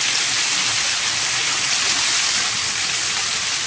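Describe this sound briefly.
Battered tofu deep-frying in a wok of hot oil.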